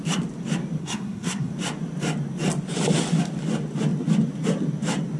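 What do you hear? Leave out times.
A hand brush scraping in quick repeated strokes across the fins of an Amana air conditioner's outdoor condenser coil, scrubbing off a thick coat of lint and dirt. The clogged coil is the cause of the unit not cooling.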